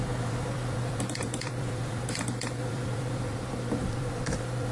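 Computer mouse clicking: two quick double-clicks about a second apart, then a single click near the end, over a steady low hum.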